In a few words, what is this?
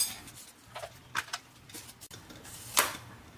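impact wrench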